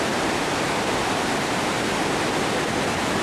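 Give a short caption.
Waterfall crashing down a high rock face.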